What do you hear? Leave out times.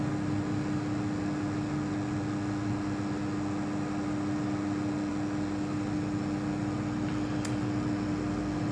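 Steady machine hum with a constant low tone, and scattered sharp clicks from computer keyboard typing.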